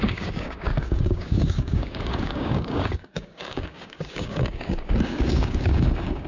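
Cardboard box and packaging being handled and pulled open one-handed: irregular knocks, thumps and rustling.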